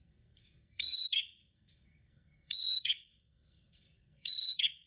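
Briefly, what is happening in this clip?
Caged red-headed prenjak singing in the 'ngalun' style.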